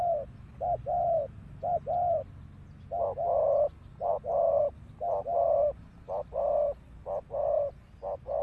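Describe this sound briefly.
Spotted doves cooing.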